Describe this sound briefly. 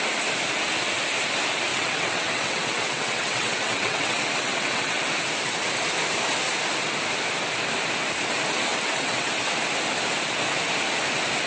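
Heavy rain pouring down in a steady, dense hiss, with no let-up.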